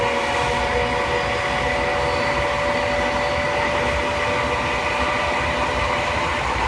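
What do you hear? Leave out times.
Tokyo Metro Chiyoda Line subway train running, heard from inside the car: a steady rumble of wheels on rail under a motor whine that slowly shifts in pitch.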